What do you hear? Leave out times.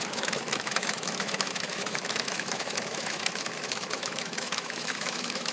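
Battery-powered ride-on toy quads driving on asphalt: a steady mechanical noise of small electric motors and plastic wheels, with many small clicks.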